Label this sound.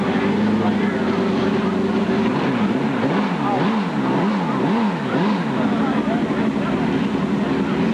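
motorcycle engine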